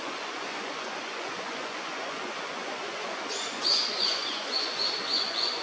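Steady rush of flowing stream water. About three and a half seconds in, a bird starts calling: a quick run of short, high notes, about three a second, that carries on past the end.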